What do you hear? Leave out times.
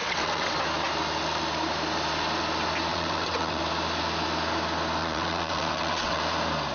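A Kubota KX91-3 mini excavator's diesel engine runs hard while its bucket tears and crushes the wooden framing and boards of a house extension, with repeated cracking and splintering of wood.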